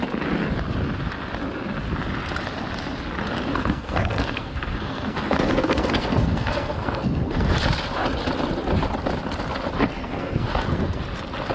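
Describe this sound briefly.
Mountain bike riding fast down a dirt trail covered in dry leaves: tyres rolling over leaves and dirt, and the bike knocking and rattling over bumps in many sharp clicks. Wind buffets the microphone throughout, swelling and easing with the bike's speed.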